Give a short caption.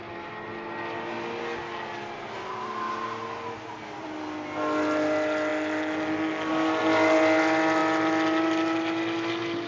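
Race car engine at high revs heard through an onboard camera, its note rising and falling under heavy wind rush on the microphone.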